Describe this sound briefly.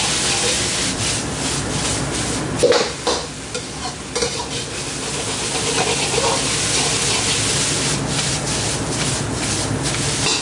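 Egg fried rice sizzling in a wok as a metal ladle stirs and scrapes it.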